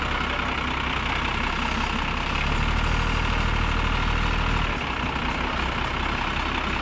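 Leyland DAF recovery truck's diesel engine idling steadily.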